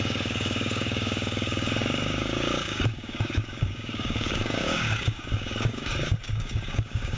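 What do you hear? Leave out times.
KTM enduro motorcycle engine running steadily.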